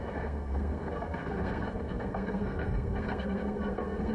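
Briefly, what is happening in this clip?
A bicycle rolls along a paved path and footbridge with a steady rumble and frequent small rattles from the frame and handlebar mount.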